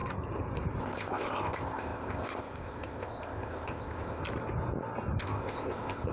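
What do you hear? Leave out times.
A person eating rice and fried tofu by hand.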